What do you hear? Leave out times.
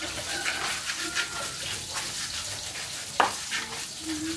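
A pestle grinding and crushing sambal in a shallow cobek mortar: a wet scraping and squishing, with a few sharper knocks of the pestle against the mortar.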